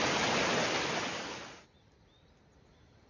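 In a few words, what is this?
river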